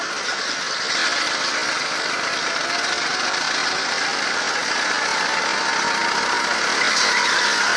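Go-kart engine running at speed, heard onboard from the driver's seat, with a faint engine whine that rises slowly in the middle.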